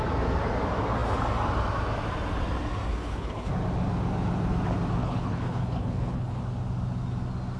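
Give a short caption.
Outdoor road-traffic noise.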